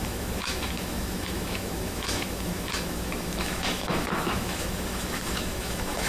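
Scattered light clicks and taps from working with a hot glue gun and pressing a 3D-printed plastic hand plate onto a work glove, busiest a little past the middle, over a faint steady hum.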